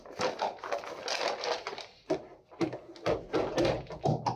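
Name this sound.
pastel case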